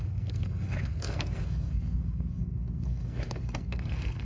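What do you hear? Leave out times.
Dry leaf litter rustling and crackling in short, scattered bursts as a hand and small knife work through it to pick wild mushrooms off the forest floor, over a steady low rumble.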